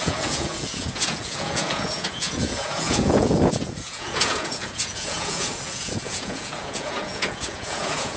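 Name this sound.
wind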